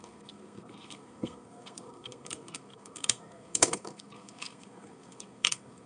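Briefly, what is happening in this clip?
Plastic shell of an HME BAT50 headset battery pack being cut and pried apart along its glued seam with a knife blade: scattered small clicks and scrapes.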